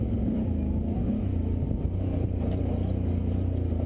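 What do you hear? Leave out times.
ATV (quad) engine running under load on a dirt trail.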